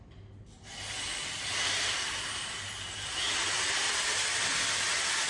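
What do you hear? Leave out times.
Corded handheld power tool running in two bursts.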